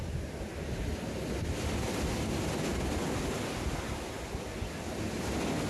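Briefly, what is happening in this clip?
Small ocean waves breaking and washing up a sandy beach, the surf swelling and falling back several times, with wind rumbling on the microphone.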